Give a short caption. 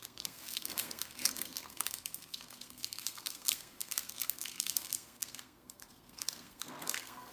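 Foil wrapper of a Pokémon trading card booster pack crinkling and crackling as it is handled and torn open.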